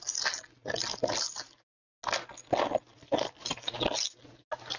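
Foil wrapper of a Panini Donruss football card pack crinkling and tearing as it is ripped open by hand, in about four stretches of crackling with brief pauses between them.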